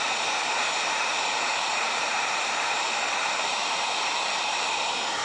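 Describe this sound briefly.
Electric heat gun running on high heat: a steady rush of blown air with a motor-fan whine.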